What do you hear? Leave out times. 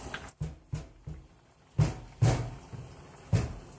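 Cookware being handled on a gas stove.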